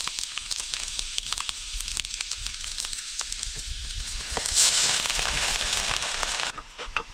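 Chopped chayote squash and potato frying in hot oil in a pan, a steady sizzle full of crackling pops. About five seconds in the sizzle surges louder, then drops back sharply a couple of seconds later.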